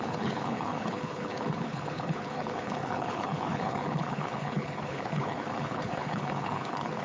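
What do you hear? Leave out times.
G-scale model train running along garden track, heard from on board: a steady rumble of wheels and motor with a faint hum, broken by irregular clicks and knocks as the wheels cross rail joints.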